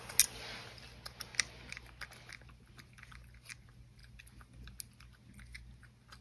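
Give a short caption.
Cat chewing and eating food from a small ceramic bowl: quiet, irregular little clicks and crunches, with a few sharper ticks now and then.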